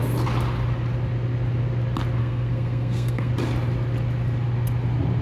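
Tennis rally: sharp knocks of racket strikes and ball bounces a second or so apart over a steady low hum.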